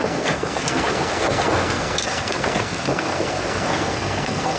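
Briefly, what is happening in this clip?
Wind and sea noise on a fishing boat's open deck, with a boat engine humming low and steady underneath and a few light clicks.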